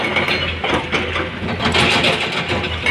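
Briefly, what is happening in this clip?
Heavy diesel engines of hydraulic excavators and a loaded dump truck running steadily with a fast, regular clatter.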